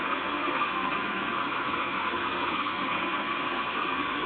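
Steady heavy rain falling, an even rushing noise with no thunder or sudden sounds.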